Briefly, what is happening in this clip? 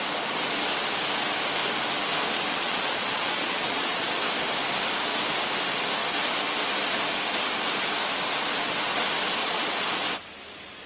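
Textile mill machinery running: a dense, steady hiss with faint steady hums underneath.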